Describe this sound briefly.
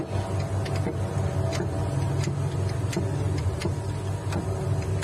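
Steady hum of a workshop machine running, with scattered light metal clicks as steel shafts and a crank pin are handled in a press fixture.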